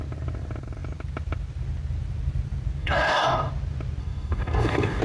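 A woman's single breathy sigh about three seconds in, over a quiet low hum, followed by faint rustling of fabric near the end.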